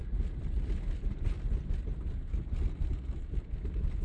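Steady low road and engine rumble heard from inside the cabin of a moving car.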